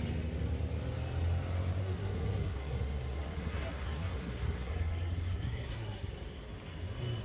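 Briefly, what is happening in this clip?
Lamborghini supercar engine idling, its pitch dipping and rising several times.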